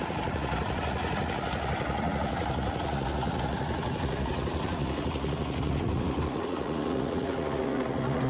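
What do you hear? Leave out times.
Engine of site machinery running steadily during a concrete slab pour, with workers' voices in the background.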